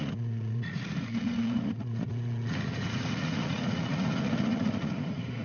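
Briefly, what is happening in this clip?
Wood lathe running with a steady motor hum while a bowl gouge cuts a spinning juniper bowl filled with epoxy: a rough scraping full of quick ticks.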